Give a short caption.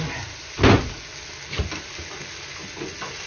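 Julienned carrots for kinpira sizzling in oil in a frying pan while being stirred: a steady sizzle with scattered light clicks of the utensil against the pan.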